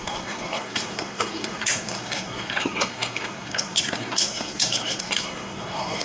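Close-miked eating: scattered soft clicks of a spoon against a pan and bowl, then mouth smacks and chewing of a spoonful of food. A low steady electrical hum runs underneath.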